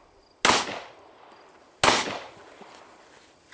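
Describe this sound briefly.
Pistol shots on an outdoor range: about a dozen sharp reports, mostly fired two at a time.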